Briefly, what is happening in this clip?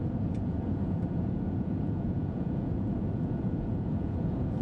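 Steady cabin noise inside an Airbus A320 on approach with flaps extended: the roar of airflow and its two CFM56-5B engines, with faint steady whining tones over it.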